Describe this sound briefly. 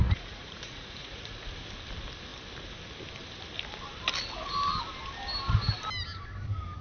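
Wind rumbling on the microphone with a couple of bird chirps.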